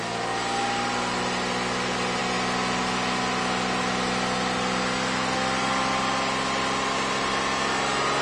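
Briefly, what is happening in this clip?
2000 Lexus RX 300's 3.0-litre V6 running through a Delta dual exhaust with the OEM resonator: revs held up and stepped higher several times.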